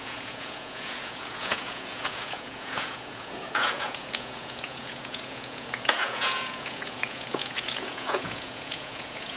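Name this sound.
knife chopping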